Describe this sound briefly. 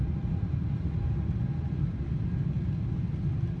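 Airliner jet engines heard from inside the cabin, spooling up to takeoff thrust.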